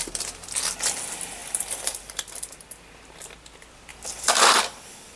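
Small plastic ziplock bag crinkling as it is opened and handled, with light clicks of small wooden game tokens. A louder crinkle of plastic comes about four and a half seconds in.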